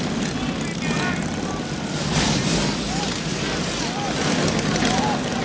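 Several motorcycle engines running together as a group of bikes rolls in, a steady low rumble with voices calling out over it.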